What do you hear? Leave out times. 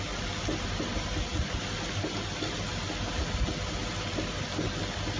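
Steady sizzling hiss of pork cooking on a tabletop grill, with faint scattered clicks and pops.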